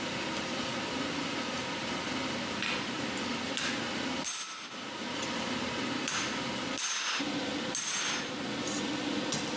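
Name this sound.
hammer on anvil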